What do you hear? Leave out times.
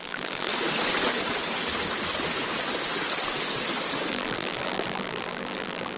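Shallow rocky stream running, a steady rush of water over stones.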